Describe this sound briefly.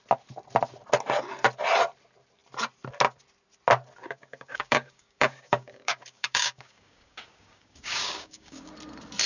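Metal parts and hand tools handled on a wooden workbench while an old drill press is stripped down: a run of clinks, knocks and scrapes from the steel quill and the old electric motor.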